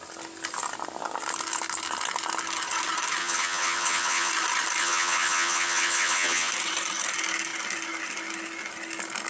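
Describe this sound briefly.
A plastic ball rolling fast around the circular track of a plastic cat track toy, a continuous rattle that builds up, peaks and slowly dies away as the ball loses speed.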